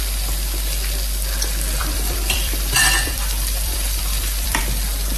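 Chicken sizzling steadily on an electric hotpot grill plate. A sharp clack about three seconds in, and a lighter one near the end.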